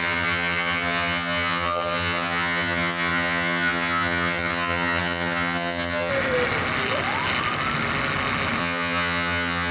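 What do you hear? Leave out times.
Radio-controlled hydraulic excavator running under remote control, its electric hydraulic pump giving a steady whine while the boom and bucket work.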